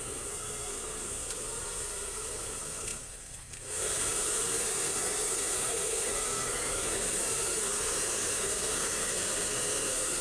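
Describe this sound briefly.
Handheld electric hair dryer blowing air on a dog's fur, a steady hissing rush over a motor hum.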